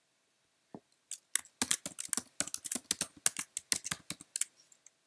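Typing on a computer keyboard: a single keystroke about a second in, then a quick run of keystrokes lasting about three seconds.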